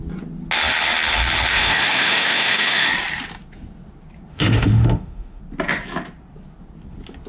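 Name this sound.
hiss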